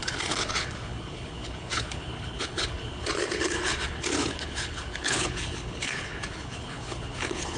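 Tin snips cutting a cardboard tube template: short snipping cuts at irregular intervals, thickest between about three and four seconds in.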